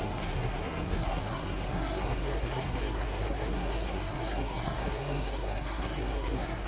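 Willys CJ-2A Jeep crawling over loose gravel and rock, heard from under the body: a steady, loud low rumble of engine and drivetrain, with the GBC Kanati Mongrel ATV tires crunching stones.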